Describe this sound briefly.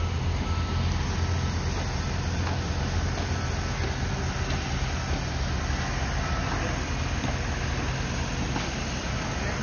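Heavy diesel machinery engine running with a steady low hum.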